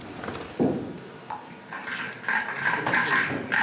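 Footsteps on a hard floor in a small hall, with indistinct low voices in the room growing louder over the last two seconds.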